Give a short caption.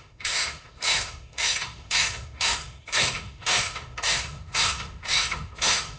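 Hand ratchet turning a brake caliper's Allen-head slide-pin bolt in.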